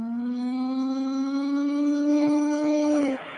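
A single sustained hum-like tone with many overtones, rising slightly in pitch over about three seconds and then stopping abruptly.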